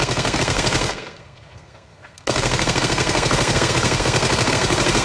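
Two long bursts of rapid automatic gunfire. The first ends about half a second in, and the second starts about two seconds in and runs for nearly three seconds.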